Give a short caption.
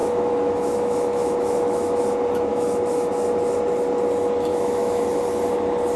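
Hobby spray booth's extraction fan running steadily with a constant hum, relatively loud, under the hiss of an airbrush spraying water-based gray primer onto a miniature.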